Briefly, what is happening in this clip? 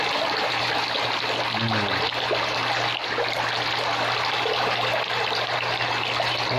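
Water running and splashing steadily around an upright PVC pipe in a shallow concrete eel nursery tank, with a low steady hum underneath.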